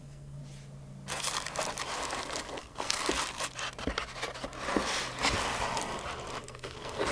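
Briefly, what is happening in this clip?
Paper rustling, with sharp flicks as a folded instruction leaflet and a small manual are handled and their pages turned.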